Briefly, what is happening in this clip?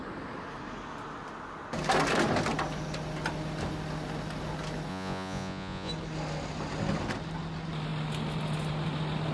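Motorway traffic passing.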